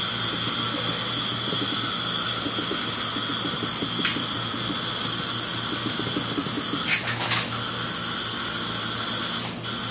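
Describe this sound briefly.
A bottle-type powder coating gun hissing steadily as compressed air blows powder out of it.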